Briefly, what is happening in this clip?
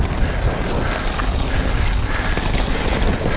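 Wind buffeting the microphone of a bike-mounted action camera over the rumble and rattle of a Yeti SB150 full-suspension mountain bike descending a dry dirt trail. There are a few sharp knocks from bumps.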